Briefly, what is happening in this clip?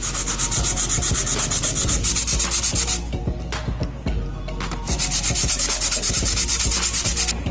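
A short bamboo handle rubbed quickly back and forth by hand on a sheet of sandpaper, smoothing its surface: a fast, rhythmic scratchy sanding.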